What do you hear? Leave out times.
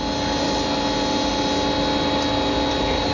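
330 DC CNC bandsaw cutting dry through a small steel round bar in its automatic cycle, blade and drive running steadily with a rasping cut sound.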